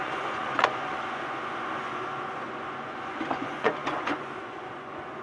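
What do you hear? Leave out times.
Caterpillar tracked excavator at work: a steady engine and hydraulic drone.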